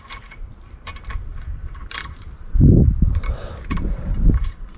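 Hand tools and small metal parts being handled: scattered clicks and clinks, with a few dull low thumps, the loudest about three seconds in.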